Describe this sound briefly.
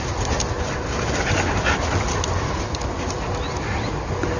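Two Australian Shepherds playing tug-of-war with a stick: faint dog sounds with scattered light ticks.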